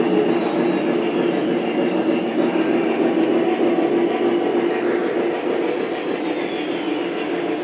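Model freight train rolling past on layout track: a steady rumbling whir of wheels and motor hum, with light ticking from the wheels on the rails. A faint high squeal rises twice, about half a second in and near the end.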